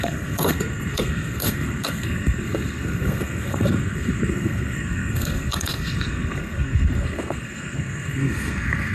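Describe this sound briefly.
A long-handled hoe chopping and scraping into loose, stony soil, making irregular sharp strikes over a low background rumble.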